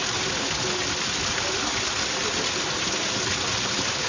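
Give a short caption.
Steady rushing of water, with people's voices faint in the background.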